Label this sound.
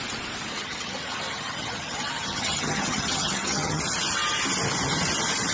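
frying oil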